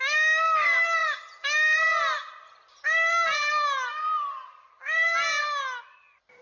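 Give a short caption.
Peacock (Indian peafowl) calling.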